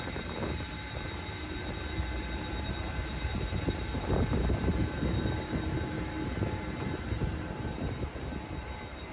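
Airport apron noise beside a parked Airbus A320neo: a steady high whine over a low rumble, with wind on the microphone. A few louder knocks and scuffs come about four seconds in.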